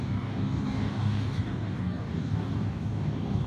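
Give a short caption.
Vintage dirt-track racing motorcycles running laps of a dirt oval, several engines at once.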